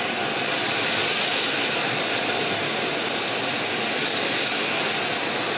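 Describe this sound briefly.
Jet aircraft engines running, a steady rushing roar with a faint continuous whine.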